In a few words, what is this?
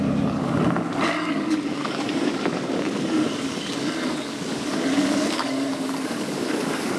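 car engine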